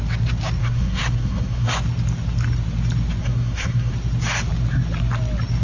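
Portuguese Water Dog puppy sniffing and mouthing at grass and reeds: faint, irregular snuffles, rustles and small clicks over a low steady hum.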